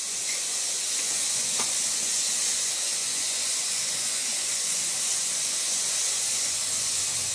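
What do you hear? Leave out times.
Kitchen knife cutting green vegetables on a hard counter top.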